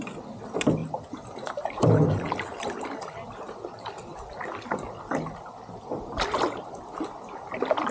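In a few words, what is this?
water splashing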